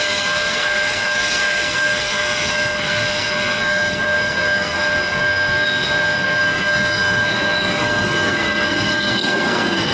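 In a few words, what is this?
freight train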